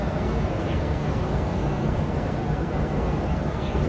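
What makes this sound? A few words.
horn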